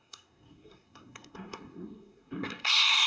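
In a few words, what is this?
parrot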